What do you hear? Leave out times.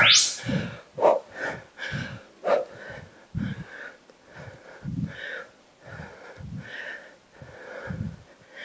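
A woman breathing hard during repeated squats with an overhead reach.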